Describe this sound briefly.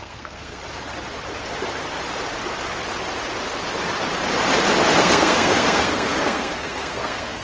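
Ocean waves breaking on a beach.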